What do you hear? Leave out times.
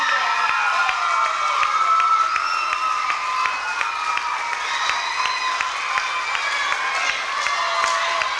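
An audience cheering, whooping and shouting, with many high-pitched young voices holding long cheers over one another. Scattered handclaps run through it.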